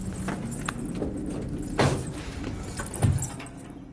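Rustling and shuffling, with two dull thumps about two seconds in and again just over a second later.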